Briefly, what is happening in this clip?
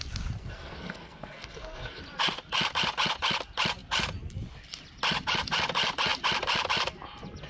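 Airsoft rifle firing on full auto.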